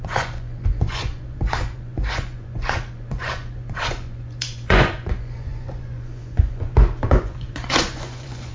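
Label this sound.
shrink wrap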